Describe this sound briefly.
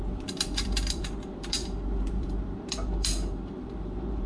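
Scattered short clicks and knocks of a filter element and its black filter bowl being handled and screwed back onto the filter housing of a marine diesel generator, over a steady low machinery hum.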